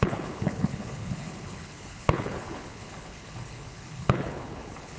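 Fireworks shells bursting in the sky: three sharp bangs about two seconds apart, each trailing off in a fading echo.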